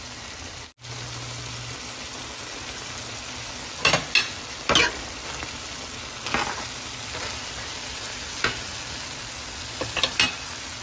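A pan of fish fillets and shrimp in tomato sauce sizzling steadily, with a scattering of sharp clicks in the second half, the loudest ones near the end.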